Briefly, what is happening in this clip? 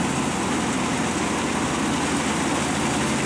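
Tractor engines running steadily while working a flooded rice paddy.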